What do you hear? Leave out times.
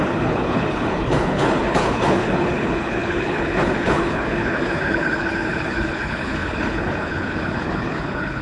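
R160 subway train pulling out of the station.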